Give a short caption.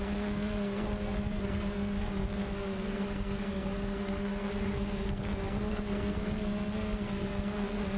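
Blade 350QX quadcopter's brushless motors and propellers droning steadily, heard up close from a GoPro mounted under the quad, the pitch wavering slightly as the quad slowly descends. A faint high whine sits above the drone.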